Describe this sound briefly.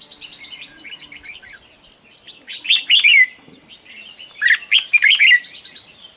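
Red-whiskered bulbul calling.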